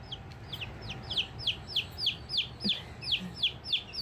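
Baby chicks peeping: a steady run of short, high notes, each falling in pitch, about four a second, getting louder from about a second in.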